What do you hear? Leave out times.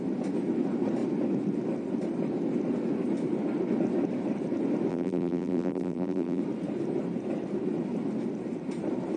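Malioboro Express passenger train running along the track, a steady rumble of wheels on rails with a few faint clicks.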